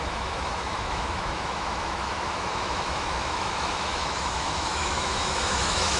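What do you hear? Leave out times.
JR Freight EH500 electric locomotive hauling a container freight train, approaching out of a tunnel.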